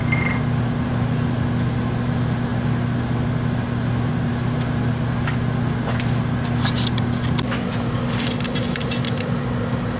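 Steady low hum of shop machinery, with two quick runs of light metallic clicks and taps about seven and eight and a half seconds in, from a chuck key and steel workpiece being handled in a lathe's four-jaw chuck.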